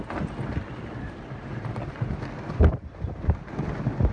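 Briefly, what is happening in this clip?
Gusting wind of a neverin, a sudden Adriatic summer squall, buffeting the microphone with many irregular low thumps over a steady rush.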